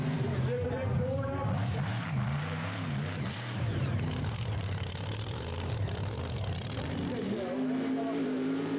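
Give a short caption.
Mega mud truck engines running loud at full throttle, their pitch climbing and dropping over and over as the drivers get on and off the throttle through the mud pits.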